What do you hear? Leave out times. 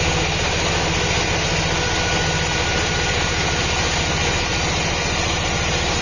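A sawmill band saw running steadily as it cuts lengthwise through a large kruing (keruing) log, with a continuous machine drone throughout.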